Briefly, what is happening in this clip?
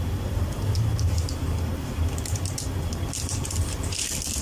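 Pencil scratching on paper in short, irregular strokes, going over the lines of a drawing on tracing paper, with small clicks and taps between strokes over a low hum.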